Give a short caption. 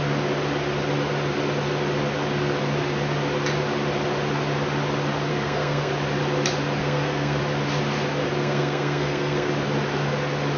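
A steady machine hum, with about ten faint metal clicks scattered through it from piston rings being spread with ring-expander pliers and fitted onto a piston.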